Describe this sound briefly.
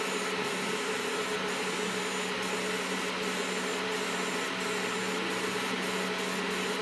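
Fiber laser marking machine running with a steady fan hum.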